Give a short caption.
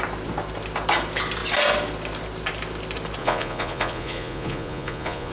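Metal spoon clinking against a stainless steel pan in a hot dye bath: scattered light knocks.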